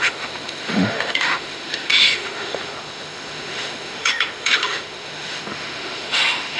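Metal cutlery scraping and clinking against enamel plates and a metal pan as food is served out, a scattering of short clinks with the sharpest about four seconds in.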